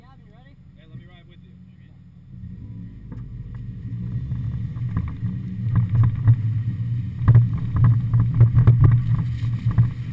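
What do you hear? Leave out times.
Mazda Miata's stock 1.6-litre four-cylinder engine idling steadily.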